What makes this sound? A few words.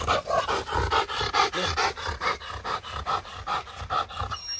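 dog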